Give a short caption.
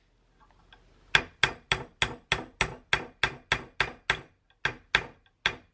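Brass-headed hammer tapping a steel pin punch, driving the trigger-housing pins of a Timney trigger into a Browning X-Bolt receiver.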